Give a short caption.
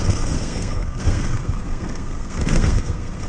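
Mountain bike riding fast down a dirt forest trail: wind buffeting the camera microphone, tyres crunching over the dirt, and the bike knocking and rattling over bumps.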